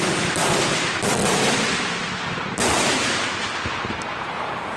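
Aerial firework shells bursting overhead in a daytime salute: four sharp bangs in the first three seconds, three close together and the last after a short gap. Each fades out in a long rolling echo.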